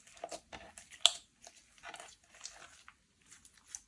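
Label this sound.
slime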